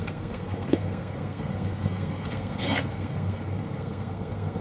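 Handling noise: a few brief soft rubs and a small click over a low steady hum.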